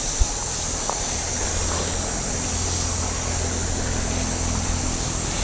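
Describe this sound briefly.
Steady high-pitched chirring of insects in the open air.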